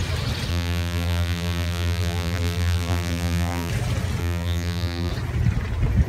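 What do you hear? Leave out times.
Steady outdoor ambience: an even hiss over a low rumble, with faint distant voices.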